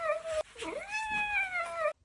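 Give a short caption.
Domestic cats meowing: one cat gives a run of about five rising-and-falling meows.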